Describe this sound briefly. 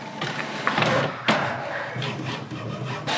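Home inkjet printer running a print job: irregular whirring and clattering from its paper-feed rollers and print-head carriage, with clicks.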